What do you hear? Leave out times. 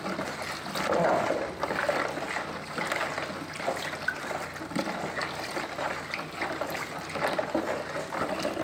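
A thin stream of warm cooking oil trickling into a plastic basin of caustic soda solution while a wooden spoon stirs and sloshes the liquid.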